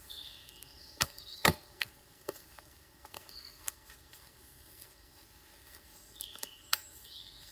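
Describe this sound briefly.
Hatchet striking wood: a series of irregular, sharp wooden knocks, some with a short hollow ring.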